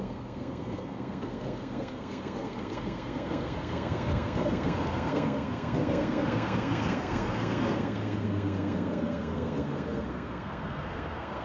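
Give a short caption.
An old motor tramcar runs along street rails.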